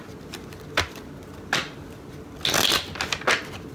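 Miniature tarot deck being shuffled by hand: separate sharp card snaps about once a second, then a quick dense run of card noise followed by a few more snaps near the end.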